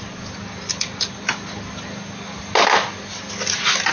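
Hands moving wiring and parts in a car's engine bay: a few light clicks about a second in, a louder clatter of clinks just before three seconds, then more clicks, over a steady low hum.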